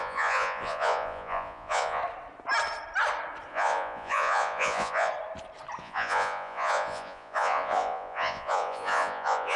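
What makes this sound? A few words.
dog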